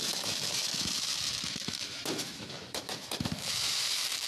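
Aerial fireworks bursting overhead: a run of sharp bangs, the loudest a little past the middle, with a high hiss of burning stars between them.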